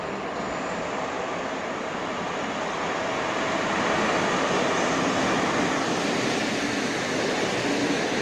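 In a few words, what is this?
passenger train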